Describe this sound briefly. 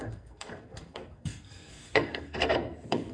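Hand-work noise on a stripped car body: a thin line pushed and rubbed along foil heat shielding and fittings handled at the brake bias valve on the transmission tunnel, giving irregular knocks, clunks and rubbing.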